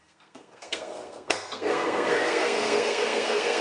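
A few clicks and knocks as the stand mixer's head is lowered, then its motor starts with a rising whine and runs steadily, beating the second egg into the creamed butter and sugar.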